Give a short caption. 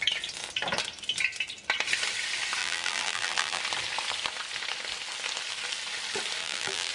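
Raw shrimp frying in hot oil in a wok, stirred with a wooden spatula.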